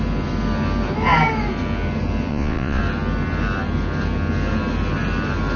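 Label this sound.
hair clipper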